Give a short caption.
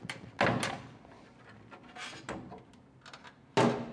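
Hard plastic parts of a wind-up radio's clear case and gear drive clicking, knocking and rubbing as they are handled and taken apart.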